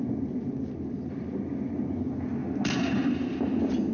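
A low, steady rumble of battle ambience, then a single loud gunshot about three seconds in that echoes away, and a fainter crack just before the end.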